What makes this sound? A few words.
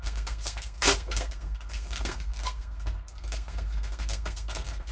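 plastic wrapper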